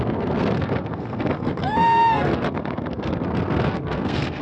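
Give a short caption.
Wind buffeting the microphone and the rush of a speedboat running fast over open sea.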